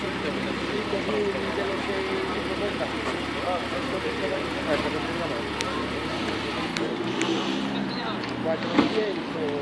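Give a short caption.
Crowd chatter with car engines running at low speed underneath.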